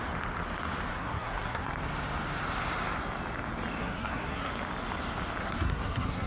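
Wind noise on the microphone: a steady low rumble and hiss, with a few faint clicks.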